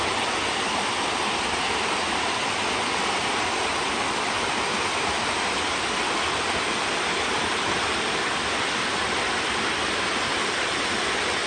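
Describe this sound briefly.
Small mountain stream rushing down bare rock slabs, a steady hiss of falling water.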